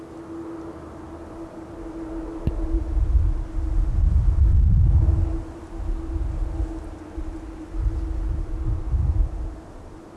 Socerb, Slovenia
Soundscape viewing the town